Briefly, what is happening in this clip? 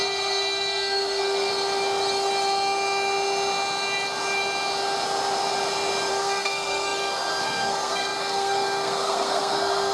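DeWALT DCW600 cordless compact router in a DNP612 plunge base running steadily, its bit cutting wood as it is guided along a sign-jig template: a steady high whine over the hiss of the cut.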